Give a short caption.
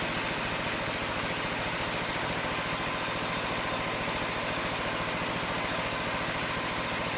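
Band sawmill machinery running steadily: a constant mechanical drone with a steady high whine, unchanging in level throughout.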